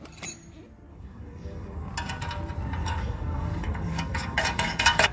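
Metal parts clicking and clinking as they are handled by hand: a Wisefab steering-angle bracket and its nuts being set against the front steering knuckle. The clinks come in quick runs and are loudest just before the end.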